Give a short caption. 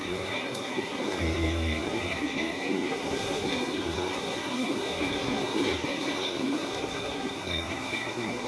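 Steady mechanical hum of a blacksmith's power hammer's electric motor running idle, its pulley spinning with no strokes, with irregular low rumbling bumps underneath.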